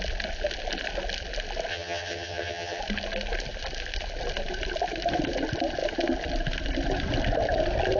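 Sea water sloshing and gurgling against a camera held at the surface as it dips under and comes back up, growing louder near the end.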